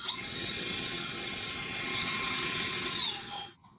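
Electric drill boring a hole into a metal pipe coupling held in a vise, drilling for an M6 thread. The drill motor runs with a steady whine that starts just after the beginning, then dips in pitch and stops shortly before the end.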